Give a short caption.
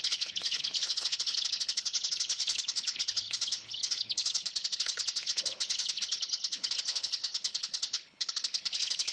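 Eurasian tree sparrow giving a loud, unbroken, very rapid chatter of harsh chirps: the agitated 'fighting' call, with only a few brief breaks.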